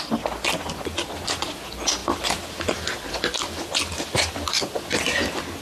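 Close-miked chewing and biting of soft cream-filled donuts: irregular short mouth clicks and smacks, about three or four a second.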